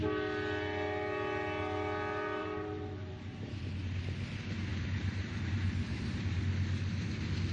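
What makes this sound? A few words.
train horn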